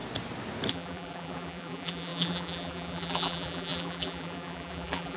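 Small sharp clicks and scrapes of a hard-plastic miniature hand wash basin being turned and handled between fingers, a few ticks at first and then a dense cluster through the middle, over a steady hiss.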